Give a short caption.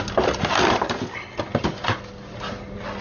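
Cardboard toy packaging being handled and opened: irregular rustling, scraping and small knocks as the outer box is pulled apart and the inner cardboard tray slid out.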